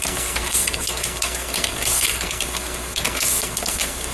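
Typing on a computer keyboard: a quick, irregular run of key clicks with short pauses between bursts.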